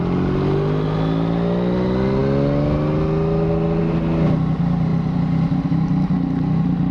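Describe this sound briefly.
Yamaha MT-09 three-cylinder engine through an aftermarket replica Akrapovic exhaust.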